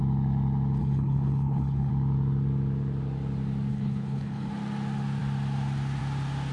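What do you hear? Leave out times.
Toyota 2JZ inline-six, swapped into a Nissan 240SX S13, idling steadily.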